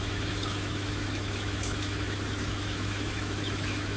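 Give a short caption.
Aquarium filter pump running: a low steady hum under a steady trickle of water.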